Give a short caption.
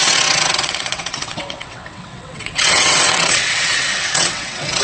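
A power tool running in loud bursts with a hammering rattle.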